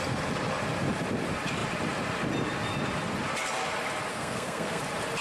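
Pickup truck engine running as the truck moves slowly past, a steady rumble with no breaks.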